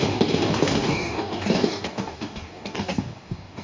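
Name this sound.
train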